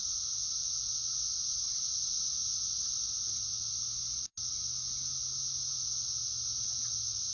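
Dense chorus of Brood V 17-year periodical cicadas: a loud, steady, high-pitched hissing drone with a fainter lower hum beneath it. It cuts out briefly about halfway through and drops in level just before the end.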